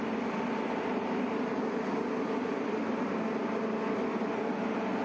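York centrifugal chiller running in its plant room: a loud, steady machinery drone with a constant hum and no change in speed or load.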